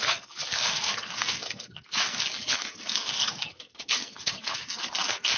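Bible pages being turned, a rustling of paper in irregular bursts over a video-call microphone.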